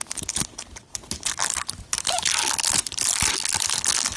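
Plastic wrapping of an LOL Surprise ball being peeled and torn off by hand: a few scattered crinkles at first, then continuous crinkling and crackling from about one and a half seconds in, getting louder.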